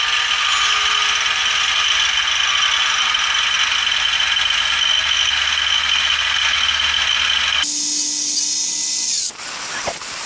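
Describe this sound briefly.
Electric circular saw running and cutting into a softwood beam, making a series of closely spaced kerf cuts.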